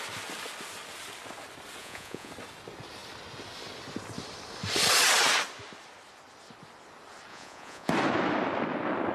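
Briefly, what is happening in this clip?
A Zink 901 firework rocket from Poland.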